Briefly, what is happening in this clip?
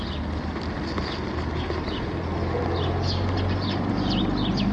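Outdoor ambience of small birds chirping, many short high calls scattered throughout, over a low steady hum.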